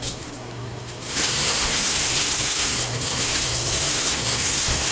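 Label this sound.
tinsel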